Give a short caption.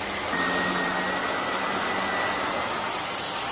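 Shark upright vacuum cleaner running steadily with a high motor whine, sucking dry soil out of a heavily soiled carpet.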